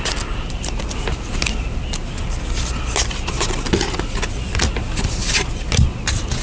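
Trading cards handled and flipped through one at a time, with soft irregular clicks as card edges slide and snap off the stack, and a slightly louder knock about five and a half seconds in.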